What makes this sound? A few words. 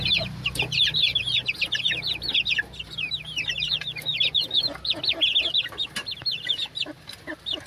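chicken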